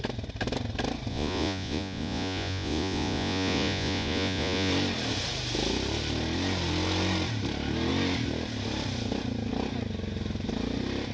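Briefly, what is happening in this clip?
ATV (quad) engine running under load while being driven through a muddy, water-filled ditch, the revs rising and falling, with mud and water splashing around the machine.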